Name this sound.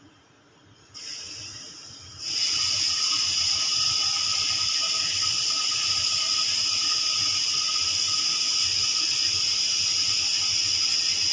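hiss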